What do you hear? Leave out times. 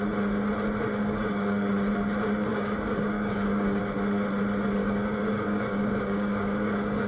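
Radio-controlled boat's motor running steadily at a high pitch, heard close up from a camera mounted on the boat, with water noise from the hull.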